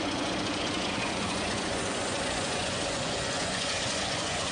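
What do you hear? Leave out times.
Class 33 diesel locomotive's Sulzer engine working hard as it pulls a train away, with a steady engine note.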